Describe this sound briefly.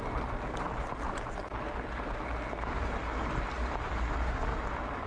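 Steady wind rushing over the microphone while riding a bicycle on a sandy dirt road, with the rumble of the tyres and a few light clicks and ticks.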